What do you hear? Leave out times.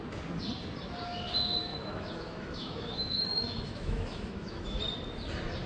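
Small birds chirping over and over, with a few short whistled notes, above a low murmur of people's voices.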